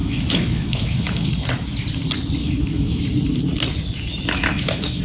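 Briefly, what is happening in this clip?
Small birds chirping here and there over steady outdoor background noise.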